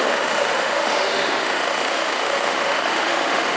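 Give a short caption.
Hypervolt percussion massage gun running steadily with a low, even motor hum while its head is pressed against a leg around the kneecap.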